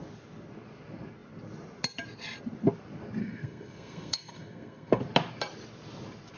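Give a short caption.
Metal spoon clinking against a stainless steel saucepan while aspic jelly is spooned from it: several sharp, separate clinks spread through a quiet background.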